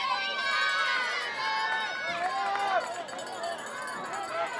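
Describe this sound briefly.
Many spectators shouting and cheering at once, with high-pitched voices overlapping.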